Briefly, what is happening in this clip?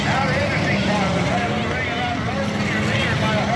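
Several race car engines running around a dirt track together, their pitch rising and falling as the cars speed up, slow and pass.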